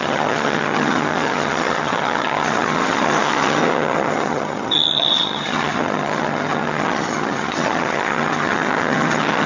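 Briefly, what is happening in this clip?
Ice hockey play in a rink.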